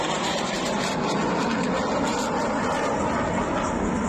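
Aircraft engine noise, loud and steady, from a plane flying a display pass.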